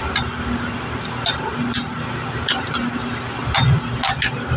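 Ladle clinking against the side of a stainless steel pot while stirring greens in boiling water: a string of sharp clinks at uneven intervals, the loudest two close together near the end.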